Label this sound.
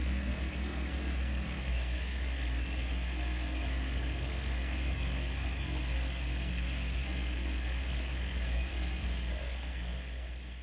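airplane engine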